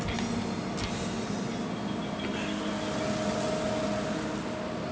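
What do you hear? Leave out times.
Steady hum and rush of a commercial kitchen's gas range with its burners lit, with faint held tones.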